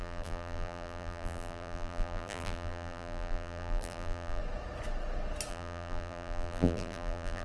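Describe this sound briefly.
Hands and pliers stripping cylindrical mortar specimens from their molds: scattered light clicks and scrapes.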